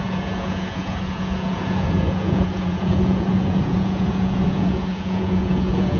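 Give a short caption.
Kubota DC-105X combine harvester's diesel engine running steadily under load as it cuts standing rice, a deep even hum over mechanical noise.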